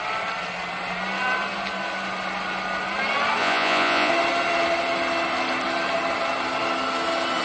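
Engine of a UNAC 300RR² road-rail brush cutter running as the machine manoeuvres. It rises in pitch about halfway through as it picks up revs, then holds steady.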